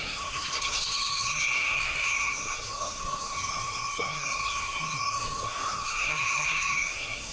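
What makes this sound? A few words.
frogs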